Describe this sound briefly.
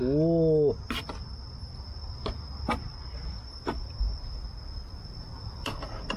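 Crickets giving a steady high-pitched trill throughout, with a few short clicks of a metal spoon against the steel serving tray.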